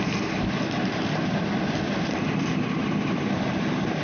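Steady low rumbling noise.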